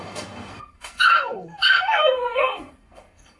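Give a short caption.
Samoyed puppies yipping and whimpering.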